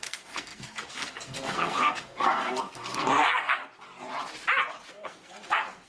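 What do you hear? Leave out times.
Great Dane puppies barking during rough play: a string of short barks.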